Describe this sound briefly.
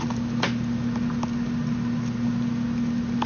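Dwarf hamster eating seeds and grains from a plastic dish: many tiny crunching clicks as it cracks and chews, over a steady low hum.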